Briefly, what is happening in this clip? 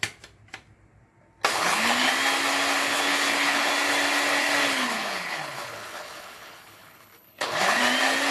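Countertop electric blender grinding sugar with a little water. A few light clicks come first.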